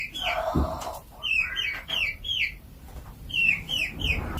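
Baby chicks peeping: short high chirps that each slide downward, coming in quick runs of three to five with pauses between the runs.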